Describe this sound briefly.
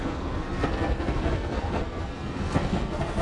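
Freight train of black tank cars rolling past close by, steel wheels clattering rhythmically as they cross the rail joints and the crossing diamond.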